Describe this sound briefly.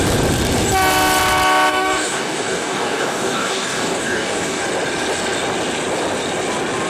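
Double-stack container freight train rolling past with a steady low rumble and scattered wheel clicks.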